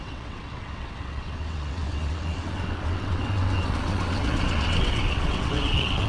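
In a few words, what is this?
bus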